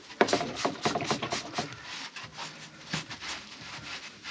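Small brush scrubbing a steel chassis rail in short, scratchy strokes at about three a second, washing off deoxidising rust-remover gel.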